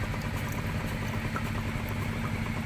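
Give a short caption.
A small engine running steadily at idle, an even drone that neither rises nor falls, with a few light splashes of water as a gold pan is swirled in a basin.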